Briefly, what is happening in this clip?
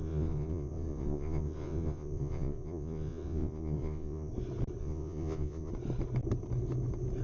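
Mountain bike ridden along a dirt race trail: a steady rumble of tyres and riding noise with frequent clicks and rattles from the bike over rough ground.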